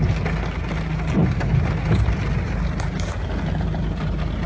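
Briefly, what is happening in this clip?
Heavy rain on a car's windshield and roof, heard from inside the car over the steady low hum of the idling engine.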